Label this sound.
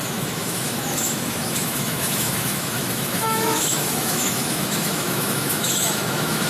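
locomotive horn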